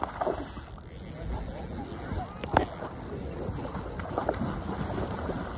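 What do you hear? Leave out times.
Shimano Sienna spinning reel being cranked to bring in a trout hooked on an ultralight rod, the fish splashing at the surface.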